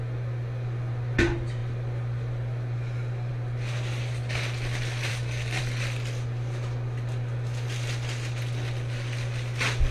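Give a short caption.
Sharp knocks and clinks of hands and parts against a porcelain toilet tank while the old flush valve is worked free.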